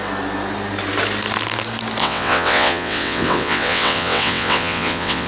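Shark upright vacuum cleaner running on carpet: a steady motor hum, with crunchy debris crackling and rattling as it is sucked up through the floor nozzle from about half a second in until about four and a half seconds in.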